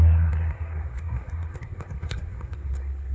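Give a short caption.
Small pieces of paper being handled and slid on a tabletop.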